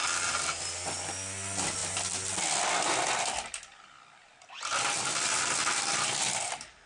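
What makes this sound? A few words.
brush cutter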